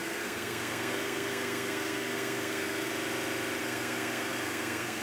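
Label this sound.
diesel engine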